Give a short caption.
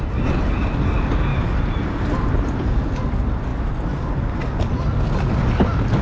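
Steady low rumble of city traffic, with a few faint clicks.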